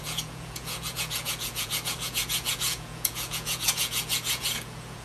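Hand file scraping back and forth across the steel armature shaft of a trolling motor, deburring it where the prop drive pin goes through. It makes quick, even strokes, several a second, in runs broken by brief pauses.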